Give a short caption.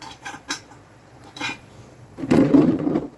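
Light metallic clinking and tapping of tools and bolts on the aluminum intake manifold as its hold-down bolts are undone.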